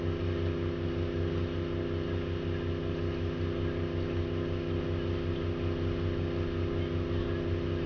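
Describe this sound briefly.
Tour boat's engine running steadily while underway, an even low drone made of several steady tones that holds without change.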